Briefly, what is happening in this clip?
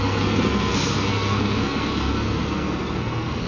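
Garbage truck running close by, its engine steady and low, with a few brief sharp sounds along the way.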